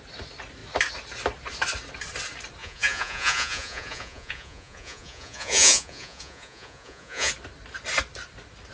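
A person eating hot rice with chopsticks: short puffs of breath blowing on the food, the strongest about six seconds in, with light clicks of chopsticks against a mess tin.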